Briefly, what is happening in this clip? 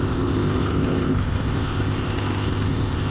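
KTM dual-sport dirt bike engine running while ridden on a trail, its note rising and falling several times with throttle and gear changes.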